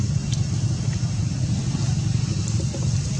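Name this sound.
rumble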